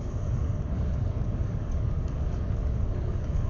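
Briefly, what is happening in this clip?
Steady wind rush on the microphone with road and tyre noise from a moving bicycle: a continuous low rumble.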